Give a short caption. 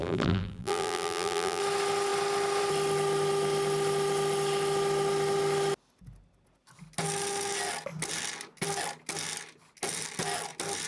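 Metal lathe running with a steady tone while drilling and turning a 1214 steel pin.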